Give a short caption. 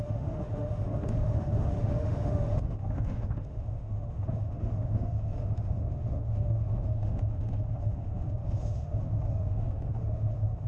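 Steady wind buffeting and road rumble picked up by a camera mounted on a road bicycle riding along a paved lane, with a few light clicks and rattles.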